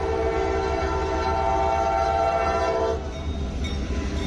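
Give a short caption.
CSX freight locomotive horn blowing two long blasts of a multi-note chord.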